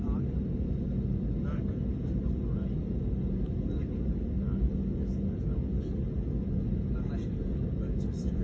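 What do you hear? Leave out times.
Airliner cabin noise while taxiing: a steady, loud low rumble of the engines and rolling aircraft with a constant hum, heard from inside the cabin.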